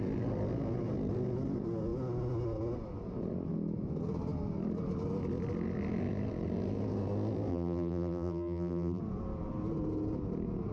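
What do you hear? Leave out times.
Two-stroke single-cylinder engine of a Honda ATC250R three-wheeler at race pace, revving up and falling off again and again as the rider works the throttle around the motocross track.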